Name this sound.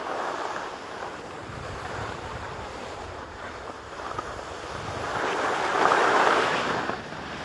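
skis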